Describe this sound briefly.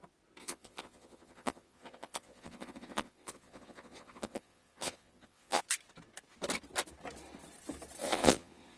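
Scattered, irregular clicks, taps and light scrapes of a small hand tool and screws against the metal case of an EIP 575 microwave frequency counter as its corner stickers and cover screws are taken out.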